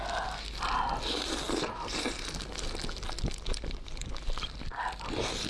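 Close-up eating sounds: gloved hands rustling a lettuce leaf around a piece of braised pork belly, then crisp bites through the lettuce and wet, clicky chewing of the fatty pork.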